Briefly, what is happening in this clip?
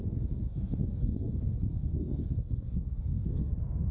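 Wind buffeting the microphone: a steady low rumble that rises and falls.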